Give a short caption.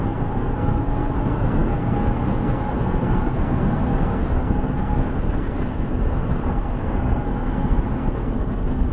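Motorcycle riding at speed.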